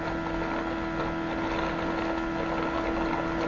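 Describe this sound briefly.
Lydsto W2 robot vacuum docking station running a motor.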